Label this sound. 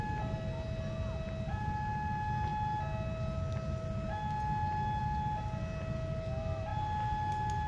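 level crossing alarm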